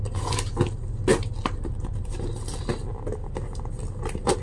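Checkered canvas handbag being handled: rustling and small clicks as it is turned over and opened, with its chain strap and fittings tapping, the sharpest clicks about a second in and near the end.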